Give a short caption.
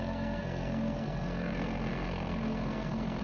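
Bumper boat's small engine running steadily, a close continuous hum that holds an even pitch.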